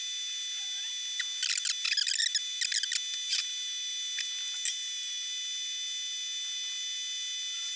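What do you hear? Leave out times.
A steady high-pitched whine of several held tones, with scattered small clicks and two clusters of rapid clicking and rattling from small tools and a circuit board being handled.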